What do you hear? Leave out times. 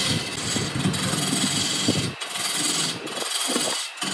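Scattered knocks and taps on wood.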